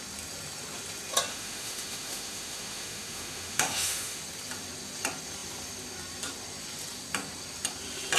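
A spiced fish curry sizzling in a pot while a spoon stirs it. The spoon knocks and scrapes against the pot several times over the steady sizzle.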